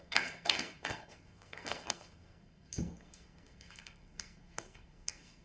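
Oracle cards being handled and laid down on a table: a series of faint short rustles and taps, with a few lighter clicks in the last couple of seconds.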